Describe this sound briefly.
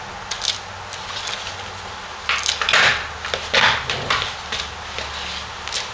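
Knocks and clatters of a flat mop being pushed and bumped about on a laminate floor.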